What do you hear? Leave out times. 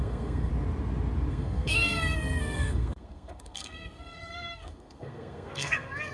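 Kittens meowing.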